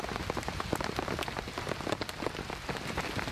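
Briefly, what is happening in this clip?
Heavy rain falling steadily: a dense, even hiss of countless small drop impacts that holds unchanged throughout.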